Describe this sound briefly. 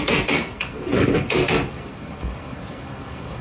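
Metal ladle clanging and scraping against a wok as fried rice is stir-fried and tossed over high heat.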